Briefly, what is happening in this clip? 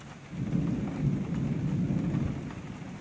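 Steady rain falling during a thunderstorm.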